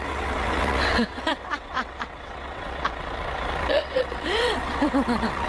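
Large coach bus engine running with a deep rumble as the bus moves off, growing gradually louder. A few light clicks about a second or two in, and faint voices near the end.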